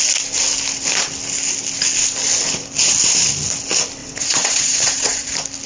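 Packaging being handled while items are unwrapped from a parcel: rustling and crinkling, with scattered small clicks and knocks.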